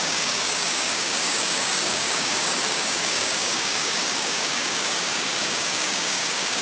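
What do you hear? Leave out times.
Compressed air hissing loudly and steadily through a vortex tube, its cold outlet blowing chilled air onto a thermometer probe.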